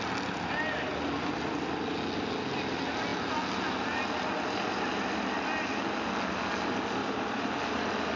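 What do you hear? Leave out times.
Hobby stock race cars running at racing speed around a dirt oval: a steady, loud drone of several engines, rising and falling in pitch as cars go by.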